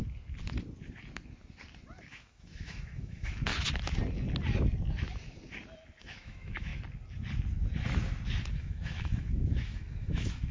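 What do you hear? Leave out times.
Indistinct voices of people talking outdoors.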